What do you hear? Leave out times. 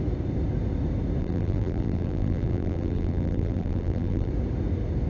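Airbus A320 cabin noise: the steady low rumble of the jet engines and rushing air, unchanging, with a faint steady hum over it.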